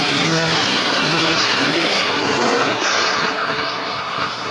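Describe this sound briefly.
Model train running past on the layout's track, its motor whirring and wheels rumbling on the rails.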